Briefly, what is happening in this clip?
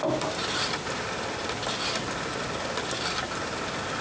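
Small knocks and clicks of objects handled on a wooden desk, a few spaced knocks early on.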